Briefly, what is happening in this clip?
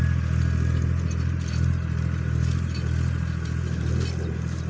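Tractor engine running steadily under load as it pulls a disc plough through the soil, slowly growing fainter as it moves away.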